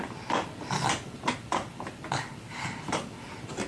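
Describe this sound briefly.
Toddler's hands tapping and knocking on a plastic baby activity table.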